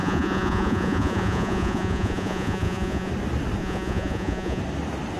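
Ocean surf breaking and washing up a sandy beach: a steady rushing of waves, a little louder in the first two seconds.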